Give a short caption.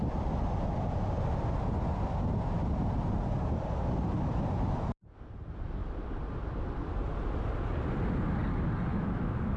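Steady road noise of a moving car, tyre and wind rumble without a distinct engine note.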